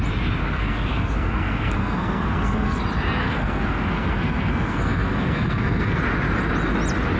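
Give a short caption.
V/Line A-class diesel locomotive A66 hauling passenger carriages towards the listener: a low steady engine hum.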